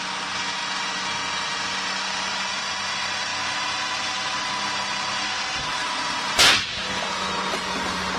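A diesel pickup engine running at a steady pitch, then a single loud bang about six and a half seconds in, typical of the engine blowing apart. The running note carries on after the bang.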